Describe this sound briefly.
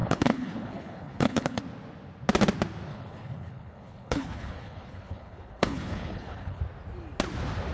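Aerial fireworks display.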